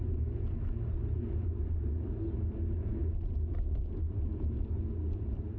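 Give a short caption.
Steady low rumble of wind and road vibration on a bicycle-mounted action camera while riding, with small rattles and clicks over the pavement.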